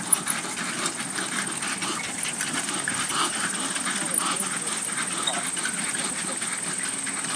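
Soft, rapid hoofbeats of a miniature horse trotting on grass while pulling a two-wheeled cart.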